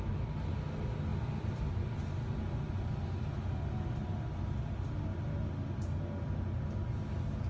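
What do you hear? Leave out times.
Interior running noise of a 415 series electric multiple unit slowing to a stop: a steady low rumble.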